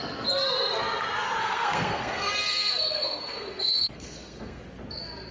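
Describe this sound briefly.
Basketball game in play in an echoing gymnasium: the ball bouncing on the hardwood court, sneakers squeaking in short high chirps, and players and spectators shouting throughout.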